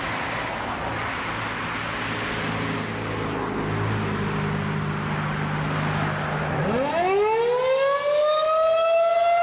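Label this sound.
warning siren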